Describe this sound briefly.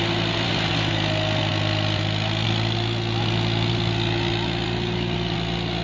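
Farm tractor's diesel engine pulling a trolley loaded with earth, running steadily under load as it drives off.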